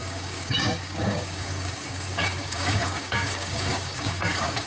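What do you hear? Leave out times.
Wooden spatula stirring and scraping a thick chicken liver curry in a pan over a low sizzle, with repeated short scrapes and a few sharp knocks against the pan.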